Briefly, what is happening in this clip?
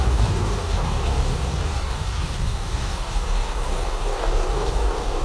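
Simulated thunderstorm.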